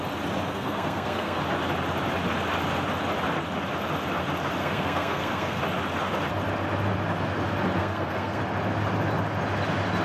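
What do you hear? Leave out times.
A mobile stone crushing and screening plant running: a steady diesel drone with the rattle of broken stone through the conveyors and vibrating screen.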